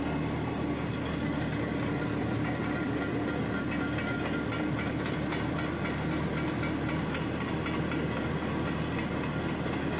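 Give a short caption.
Motorized rail draisine running along the track: a steady engine drone mixed with the rumble of its small steel wheels rolling on the rails. A few sharp clicks come through here and there.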